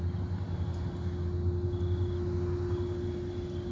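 Steady industrial machinery drone from the Casting Solutions plant: a strong low hum with a constant higher tone above it and a faint high whine that comes and goes. The uploader takes the noise for failing equipment.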